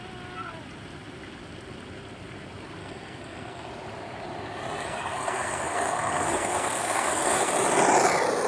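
Skateboard wheels rolling fast on asphalt, a rushing rumble that swells as the board approaches, is loudest near the end as it passes close by, then begins to fade.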